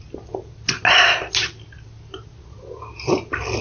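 Close-up mouth sounds of eating: chewing with a couple of sharp wet clicks about a second in, then slurping sips from a mug near the end.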